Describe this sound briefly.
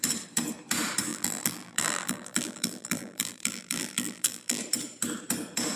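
A long metal spoon striking and scraping thick, packed frost off a freezer's walls and shelves, in rapid, steady chopping knocks as chunks of frost break loose.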